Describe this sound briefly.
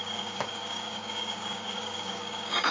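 Metal-on-metal clunks and rattles from lathe parts being handled.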